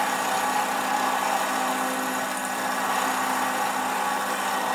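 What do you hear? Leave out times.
Milling machine running, its cutter taking a recess along the underside of a slot in a casting as the rotary table is hand-cranked.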